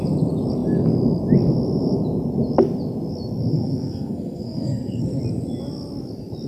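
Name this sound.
thunder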